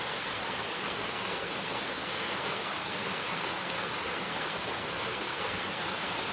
Soundscapes > Nature
Ambiance Waterfall Moihnos Cascata do Limbo Loop Stereo
Waterfall - Close Recording - Loop Recorded at Cascata do Limbo, São Miguel. Gear: Sony PCM D100.
ambience, azores, cascatadolimbo, creek, environmental, fieldrecording, flow, forest, loop, moinhos, natural, nature, park, portugal, relaxation, river, saomiguel, soundscape, stereo, stream, water, waterfall